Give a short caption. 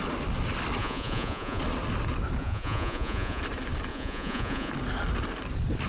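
Wind buffeting the microphone and mountain bike tyres rolling fast over loose gravel, a continuous heavy rumble with scattered clicks and rattles.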